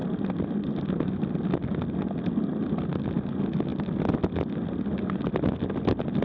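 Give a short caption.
Wind buffeting a bike-mounted camera's microphone while riding a road bike at about 30 km/h, a steady loud rush. Under it, tyre rumble and small knocks come from rolling over cracked, patched asphalt.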